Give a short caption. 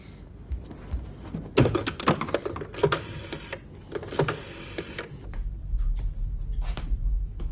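Rotary-dial telephone being used.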